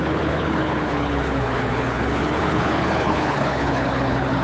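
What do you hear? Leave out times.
Massey Ferguson 7715 Dyna-VT tractor's diesel engine running under load while pulling a five-furrow reversible plough through the soil.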